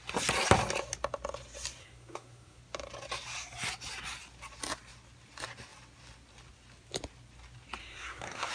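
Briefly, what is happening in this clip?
Pages of a coloring book being turned and handled.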